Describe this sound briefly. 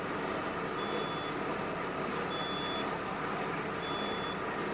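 Rosenbauer aerial ladder platform's hydraulic stabiliser jacks being lowered.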